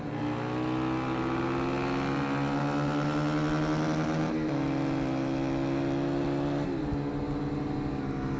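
Motorcycle engine pulling under way, heard from the rider's seat. Its pitch creeps up and then drops at gear changes about two seconds in and again about six and a half seconds in, with a steady rush of wind and road noise over it.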